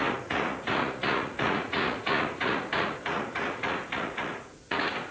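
Steady hammer blows on a steel strip held in a vise, about three a second, bending the strip to shape. The blows slow near the end and finish with two last strikes.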